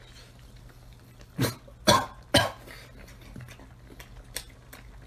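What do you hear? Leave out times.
A man eating with loud mouth noises.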